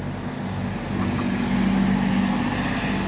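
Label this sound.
vehicle engine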